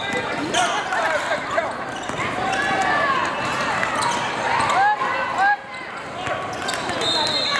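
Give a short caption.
Sounds of a basketball game on a hardwood court: a ball bouncing, with the overlapping voices of players and spectators echoing through a large hall.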